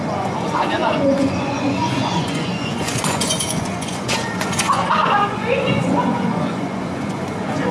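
Simulated training swords clashing in sparring: a quick run of sharp clacks about three seconds in, and a few more about a second later. Voices talk in the background.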